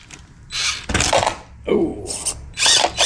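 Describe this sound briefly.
A 1/18-scale RC crawler's small electric motor and geared drivetrain whine in short throttle bursts as it crawls over rock.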